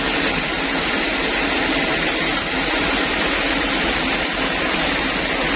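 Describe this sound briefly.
Band sawmill running with a steady, even noise and a faint high whine.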